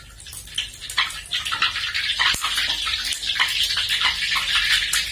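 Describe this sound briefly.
An egg omelette frying in a wok of plentiful hot oil, sizzling and crackling with spatter.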